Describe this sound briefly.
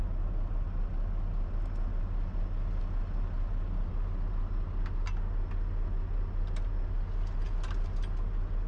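Small engine of a Lukas hydraulic rescue-tool power unit starting and running steadily.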